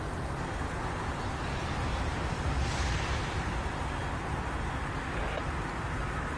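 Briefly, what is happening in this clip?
Canadian Pacific diesel locomotives moving past, a steady low engine rumble.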